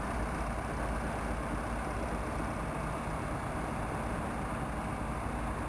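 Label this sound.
engine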